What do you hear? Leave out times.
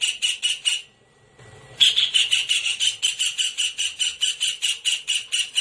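Kingfisher call played as a bird-luring recording.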